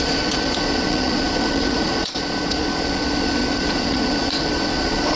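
A few short sharp clicks as a 3D-printed plastic extruder body is handled and turned by hand on its threaded heat break, over a steady background hum. The two loudest clicks come about halfway through and about two seconds later.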